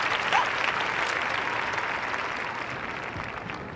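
Theatre audience applauding, dense clapping that fades away toward the end.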